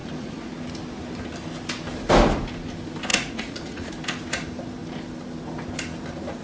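A cat moving about inside a small wooden wall cubby: a thump about two and a half seconds in, then a few light knocks and taps against the shelf.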